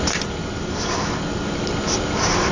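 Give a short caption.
Craft knife blade drawn through a polystyrene foam ball: a series of short scratchy squeaks and scrapes as it cuts along a line.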